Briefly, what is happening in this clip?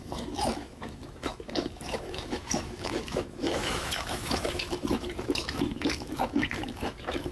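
Two people biting into and chewing deep-fried Myungrang Korean hot dogs, close-miked: the crisp fried batter crunches in irregular crackles over wet chewing.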